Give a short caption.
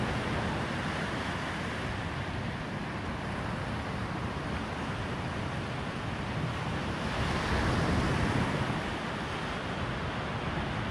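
Waves breaking on a sandy beach.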